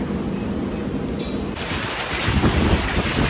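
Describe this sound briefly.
Heavy rain with gusting wind buffeting the phone microphone, typhoon weather.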